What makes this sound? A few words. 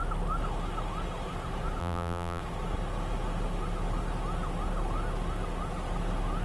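siren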